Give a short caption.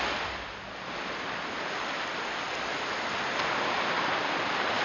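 Small waves washing onto a beach.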